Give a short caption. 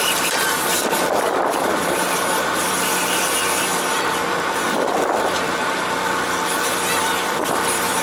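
Fishing boat's engine running with a steady hum, with about six short, louder rushes of noise breaking over it at irregular intervals.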